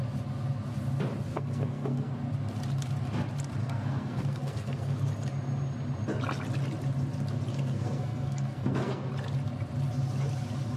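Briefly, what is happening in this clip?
Steady low mechanical hum with scattered clicks and clinks over it.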